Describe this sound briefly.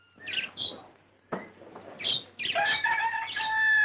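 Caged birds in a bird shop chirping faintly, a couple of short squawks.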